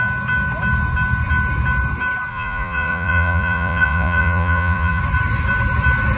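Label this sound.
crossing bell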